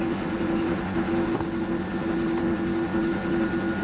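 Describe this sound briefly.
Electric woodworking power tools: a few sharp knocks.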